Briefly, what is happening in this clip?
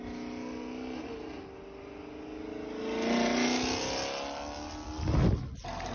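Chevrolet Camaro SS's 6.2-litre V8 through catless long-tube headers, an X-pipe and a dual-mode exhaust with the valves open, revving and pulling away in several long rising sweeps.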